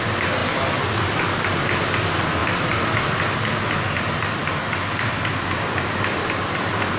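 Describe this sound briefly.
Steady street background noise with scattered light clicks and ticks.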